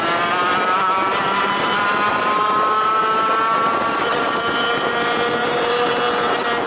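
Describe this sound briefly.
Racing kart engine at race pace, heard onboard.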